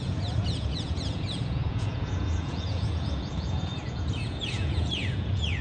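Birds calling: a quick run of short high chirps sliding downward in the first second or so, then slower, longer downward-sliding calls about two a second in the last two seconds, over a steady low outdoor rumble.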